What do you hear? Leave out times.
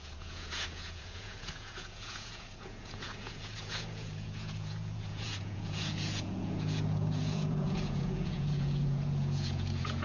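Paper towel rustling and crinkling as it is handled and wiped over a vape tank, in short irregular scrapes.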